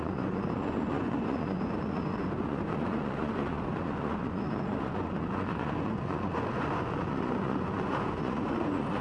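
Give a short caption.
Motorcycle running at speed on a sand beach, its engine mixed with a steady rush of wind noise.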